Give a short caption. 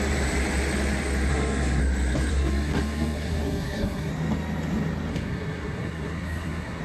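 ScotRail class 158 diesel multiple unit on the track.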